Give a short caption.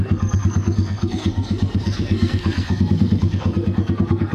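Yamaha SZ single-cylinder motorcycle engine, fitted with an aftermarket slip-on exhaust, idling while its carburettor idle and mixture are being fine-tuned.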